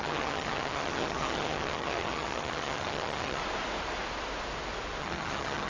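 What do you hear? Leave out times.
Ocean surf.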